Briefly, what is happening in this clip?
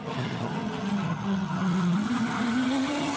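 Škoda Fabia S2000 rally car's naturally aspirated 2.0-litre four-cylinder engine at full throttle on several passes in a row: the note climbs through the gears and drops on lifts and downshifts, with tyre noise mixed in.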